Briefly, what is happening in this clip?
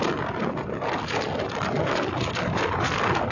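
Passenger train coach running at speed, its wheels on the rails giving a steady rush of rail noise mixed with wind at the open door.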